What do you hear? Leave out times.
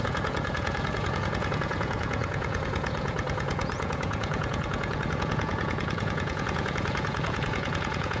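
Kubota ZT155 single-cylinder diesel engine of a two-wheel walking tractor running with a rapid, even stream of firing pulses.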